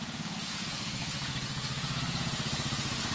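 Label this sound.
motorcycle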